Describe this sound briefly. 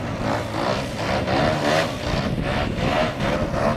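Radio-controlled aerobatic model airplane's engine and propeller running overhead, the pitch rising and falling again and again as the plane throttles and swings through its manoeuvres.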